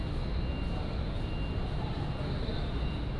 台灣高鐵台中站, Taiwan - Station hall
at the Station hall